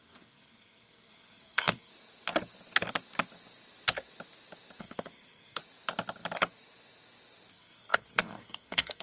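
Typing on a computer keyboard: irregular key clicks in short clusters, starting about one and a half seconds in.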